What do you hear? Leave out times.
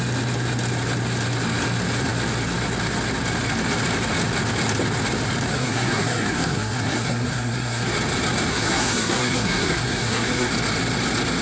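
A vehicle's engine running and its tyres on the road, heard from inside the cab while driving.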